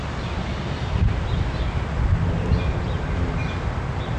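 Wind gusting on the microphone, with one stronger gust about a second in, over leaves rustling and small birds chirping now and then.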